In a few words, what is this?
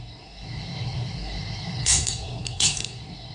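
guitar pedal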